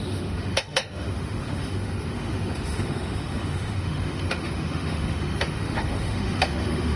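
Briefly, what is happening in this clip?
Steel spatula scraping and tapping on a large iron tawa griddle.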